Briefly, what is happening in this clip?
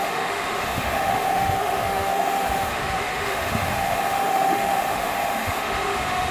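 Wood lathe running with a steady motor hum while a hand-held chisel scrapes into a spinning mahogany vase blank.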